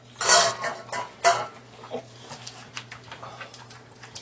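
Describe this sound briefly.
Dog eating from a stainless steel bowl: its muzzle knocks the metal bowl around, making scattered clinks and clanks.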